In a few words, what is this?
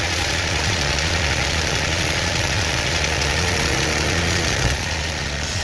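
fire engine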